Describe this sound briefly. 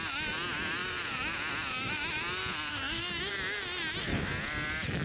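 Small gasoline engine of lawn-care equipment running steadily under load, its pitch wavering up and down as it works through overgrown grass.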